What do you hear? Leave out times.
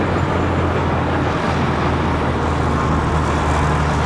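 Large crawler bulldozer working: its diesel engine runs steadily while the steel tracks clank and rattle.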